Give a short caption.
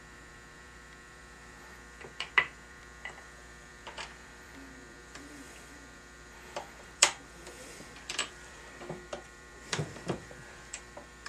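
Single-stage reloading press crimping .223 rounds in a Lee factory crimp die: scattered sharp metallic clicks and clinks as brass cartridges are set in the shell holder and the ram is worked. A steady electrical hum runs underneath.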